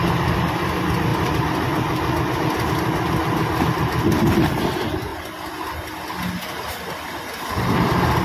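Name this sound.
dump truck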